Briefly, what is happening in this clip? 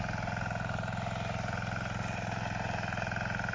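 Small engine of a walk-behind rotary tiller (patpat) running steadily under load as it tills the soil, its pitch wavering slightly.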